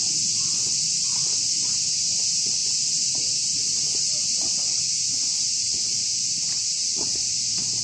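A chorus of insects making a steady, high, unbroken buzz.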